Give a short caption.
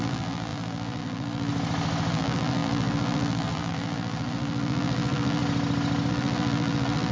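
Stick welding on a steel plate: the electric arc crackles steadily, stopping briefly a few times, over a loud, steady engine hum.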